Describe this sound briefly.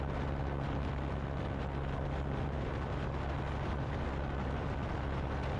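Rescue helicopter hovering directly overhead during a hoist lift, heard from the hoist line beneath it.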